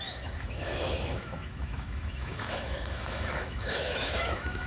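Cattle blowing out air in three short breathy puffs, the last, about four seconds in, the loudest.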